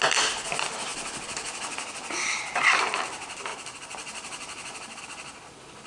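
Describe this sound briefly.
Coloured pencil scratching steadily on paper as a drawing is shaded in.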